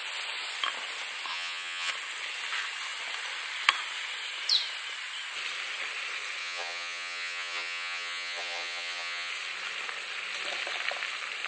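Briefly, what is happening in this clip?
Insects keep up a steady high hum with a faint repeated chirp.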